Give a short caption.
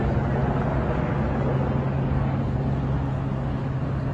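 Race team support cars driving past one after another at low speed, over a continuous low engine drone.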